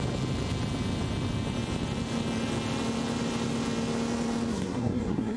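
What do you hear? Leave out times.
Multirotor camera drone's motors and propellers whirring steadily, several steady tones over the whir.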